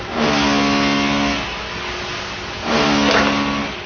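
Electric motor of a power tool from renovation works in the building, running with a steady hum for about a second, then again briefly near the end with a sharp click.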